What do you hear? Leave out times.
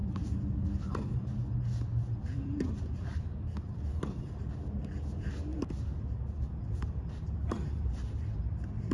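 Tennis rally.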